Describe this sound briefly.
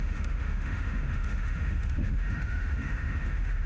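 Vehicle driving along a highway: heavy low rumble of wind and road noise on a camera mounted close to the road surface, with a faint engine or tyre whine that slowly rises and falls in pitch.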